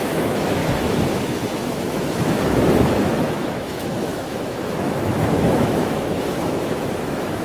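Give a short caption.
Wind buffeting the microphone.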